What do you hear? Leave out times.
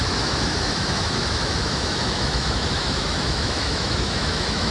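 Large waterfall: a loud, steady rush of falling water that stays at one level throughout.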